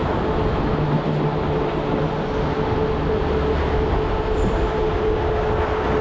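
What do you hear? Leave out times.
Go-kart driving around an indoor track, heard from on board: a loud, steady running noise of the kart with a constant hum in it.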